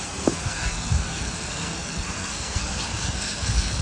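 Water spraying from a hose wand onto freshly set exposed-aggregate concrete, a steady hiss, washing off the surface cement paste to bare the stones. A few soft low bumps come through about a second in and near the end.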